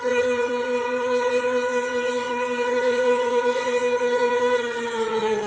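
Outdoor tornado warning siren sounding a steady tone, then starting to wind down, its pitch falling, about four and a half seconds in. It is sounding a tornado warning.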